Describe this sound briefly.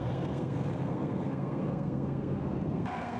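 Sand rail engines running and revving on the dunes, their pitch rising and falling.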